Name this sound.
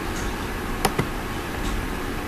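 computer mouse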